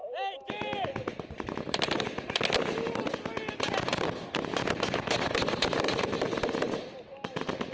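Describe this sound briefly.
Close-range gunfire from soldiers' rifles in a firefight.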